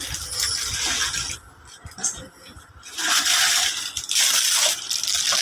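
Paper gift bag and plastic wrapping rustling and crinkling as gifts are pulled out of the bag, in several bursts that grow louder in the second half.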